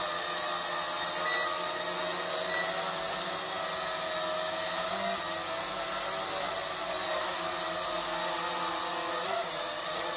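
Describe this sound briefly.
Small JDRC JD-20S toy quadcopter's motors and propellers whining steadily as it hovers and manoeuvres.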